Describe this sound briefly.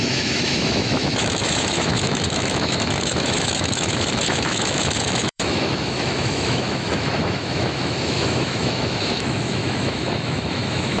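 Wind buffeting the microphone on a moving boat, a steady rumbling rush over the noise of the boat under way on open water.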